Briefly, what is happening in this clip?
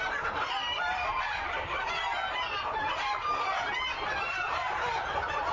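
A large flock of White Silkie bantam chickens clucking and calling all at once, many overlapping voices making a steady, continuous din.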